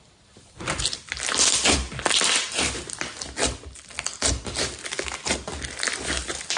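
Hands squeezing and kneading thick, speckled slime, giving a dense run of small wet clicks and crackles that start about half a second in.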